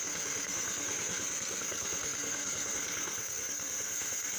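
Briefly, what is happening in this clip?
Engine-driven band sawmill running steadily while its band blade rips a log lengthwise: a constant rapid engine beat under a high, steady blade whine.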